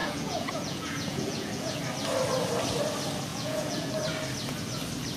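Birds chirping outdoors: a steady run of short, high, falling chirps, several a second, with a fainter, lower wavering sound now and then.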